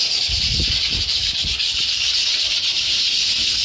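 Sandpaper rubbing steadily over the steel sheet of a new gate, taking off small spots of surface rust before painting.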